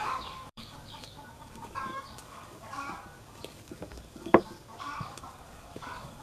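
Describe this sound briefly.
Hens clucking on and off throughout, with a few sharp knocks of eggshells being cracked against a bowl.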